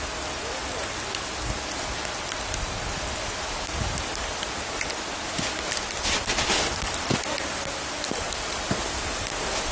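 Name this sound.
raindrops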